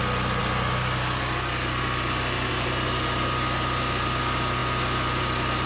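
Westinghouse WGen9500DF portable generator's single-cylinder engine running steadily, heard directly through the shed's open lid, with a steady high whine over the engine note.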